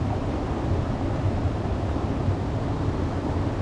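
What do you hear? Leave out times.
Waterfall: falling water makes a steady, unbroken rush with a deep rumble under it.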